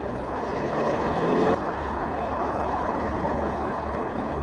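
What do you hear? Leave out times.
Background road traffic.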